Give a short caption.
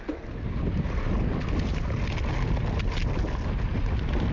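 Wind buffeting an action camera's microphone as a Commencal Meta HT hardtail mountain bike rides down a rough trail, with frequent clicks and knocks from the bike rattling over rocks and roots.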